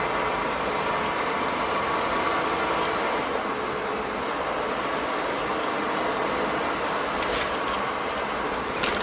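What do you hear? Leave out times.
Car driving on a town road, heard from inside the cabin: steady engine and tyre noise.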